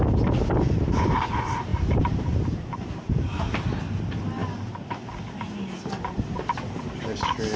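Indistinct voices of people close by, with scattered clicks and knocks and a heavy low rumble of handling or wind noise on the microphone.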